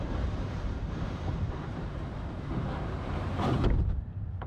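Wind buffeting the microphone steadily, with a brief louder noise about three and a half seconds in as the kayak is handled.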